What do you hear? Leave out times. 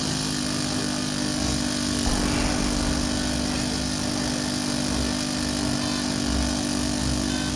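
An engine running steadily at an unchanging pitch, a continuous hum.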